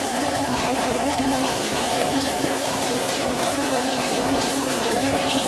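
Stir-frying in a wok over a gas burner: a steady rush of flame and sizzling under the roast duck and scallions, with light scrapes of the ladle against the wok.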